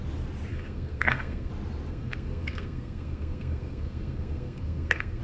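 A metal spoon tapping and clicking a few times against a margarine tub and a ceramic baking dish as margarine is scooped out and dropped onto potatoes. The loudest tap comes about a second in, over a steady low background hum.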